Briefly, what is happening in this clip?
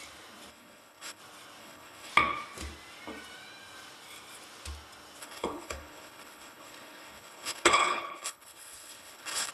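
Hands working a round of bread dough on a work surface: scattered soft taps and knocks.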